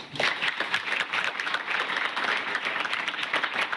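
Crowd applauding: many people clapping, picking up within the first half second and going on steadily.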